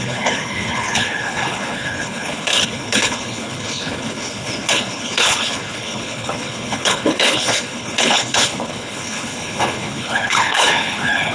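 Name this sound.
spoon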